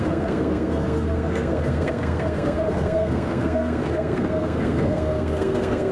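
A passenger train running, heard from inside the carriage: a steady rumble with a thin motor whine whose pitch slowly falls over the last few seconds.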